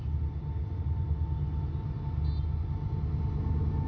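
SRT CSR diesel-electric locomotive no. 5207 hauling a passenger train up to a level crossing: a heavy low engine rumble that grows a little louder as it draws level. A brief high chirp sounds about halfway.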